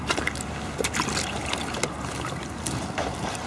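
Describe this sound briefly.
Steady low rumble of wind on the microphone.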